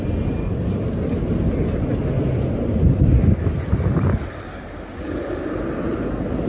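Steady rumble of road traffic on a city street, with a louder cluster of low bumps and rumbles about three seconds in before it eases briefly.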